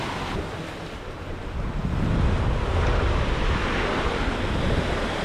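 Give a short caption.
Small waves breaking and washing up a sandy beach.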